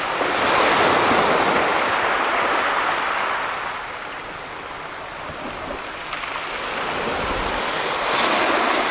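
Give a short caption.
Small waves breaking and washing up a pebble beach.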